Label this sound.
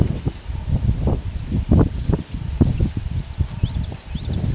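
wind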